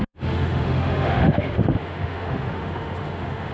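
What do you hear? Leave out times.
Engine and road noise inside a moving vehicle, with a steady low engine hum.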